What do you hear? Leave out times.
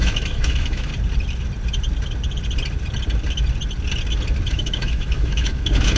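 Vehicle cabin noise while driving on an unpaved gravel road: a steady low engine and road rumble with tyre noise, and frequent small clicks and knocks throughout as the vehicle jolts over the stones.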